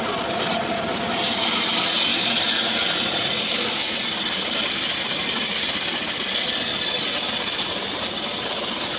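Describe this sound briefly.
Homemade table circular saw ripping a teak log lengthwise, its drive running steadily under load.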